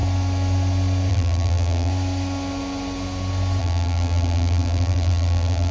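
DIY epoxy-granite CNC vertical mill roughing an aluminium plate with an end mill: a steady humming cutting tone from the spindle and cut over a steady hiss of flood coolant, easing briefly about two and a half seconds in before building again.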